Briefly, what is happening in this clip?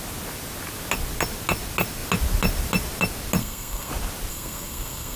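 Hand-twisted spice grinder clicking as it grinds pepper over a steak.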